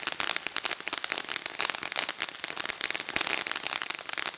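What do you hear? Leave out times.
Weco Andromeda ground fountain firework burning.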